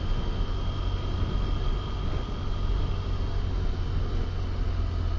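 BMW F800GT motorcycle riding at low speed, its parallel-twin engine running steadily under a haze of wind and road noise.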